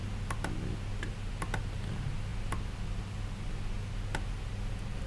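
Computer mouse and keyboard clicks as text is selected and copied on a computer: about eight sharp, irregularly spaced clicks over a steady low electrical hum.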